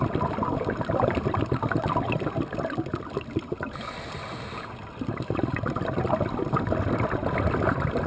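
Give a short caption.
Scuba diver's regulator breathing, heard underwater through a GoPro's housing.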